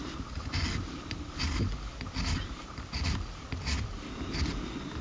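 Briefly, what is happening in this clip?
Sanding block rubbing on a small plastic model-kit belt-and-pulley part, rounding the belt: a series of short, faint scratchy strokes at an uneven pace.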